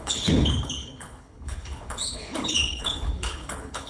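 Table tennis rally: the ball clicking sharply off bats and table, with shoes squeaking on a wooden floor as the players move. A loud thump about half a second in.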